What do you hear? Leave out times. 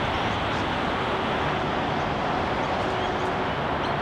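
Steady roar of road traffic mixed with a container freight train rolling across a river bridge.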